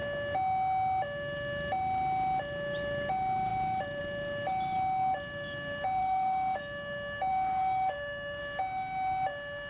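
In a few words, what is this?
level crossing alarm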